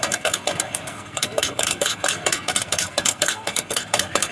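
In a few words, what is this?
utensil on vessel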